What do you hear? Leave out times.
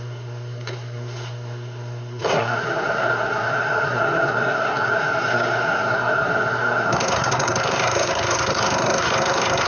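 Steady low hum with a few small clicks and knocks while the work is set up by hand.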